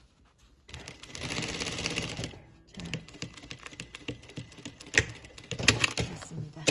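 Sewing machine stitching through a folded denim jeans hem: a short fast run about half a second in, then slower, uneven stitching with clicking and several sharp clacks in the second half.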